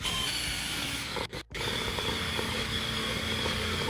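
Power drill boring a hole through a plastic trim piece, its motor whining steadily. It runs in two stretches, with a short stop about one and a half seconds in.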